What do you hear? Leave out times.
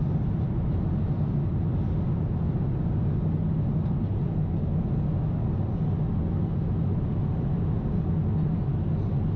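Steady low drone of a jet airliner cabin in flight.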